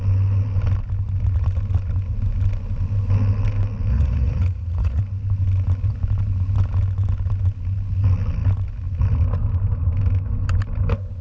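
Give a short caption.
Mountain bike rolling along a gravel forest road: a loud, steady low rumble of the ride.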